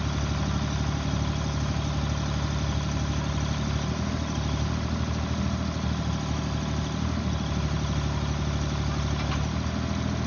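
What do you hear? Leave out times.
Vermeer RT450 ride-on trencher's Deutz diesel engine running steadily.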